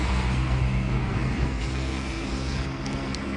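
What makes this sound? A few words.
vehicle engine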